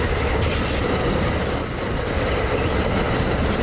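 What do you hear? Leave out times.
NJ Transit Multilevel double-deck passenger coaches, behind an ALP-46A electric locomotive, passing close by at speed: a steady rush and rumble of steel wheels on the rails.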